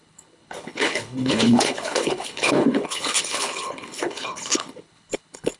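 Small wooden craft-stick pallets clattering and knocking together as they are handled and gathered up, in irregular knocks and rattles with one sharp knock about three seconds in, dying away near the end.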